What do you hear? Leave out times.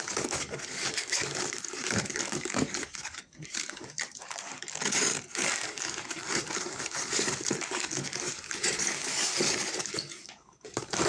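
Cardboard box wrapped in packing tape and plastic film being cut and torn open with a box cutter: irregular crinkling of the tape and film, with cardboard tearing and crackling in bursts and short pauses between.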